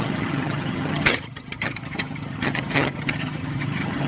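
The riffle insert of a metal sluice box being pulled free, with a sharp click about a second in and then a string of light metal clicks and knocks for about two seconds. A steady low hum runs under it, dropping out while the clicks sound and coming back near the end.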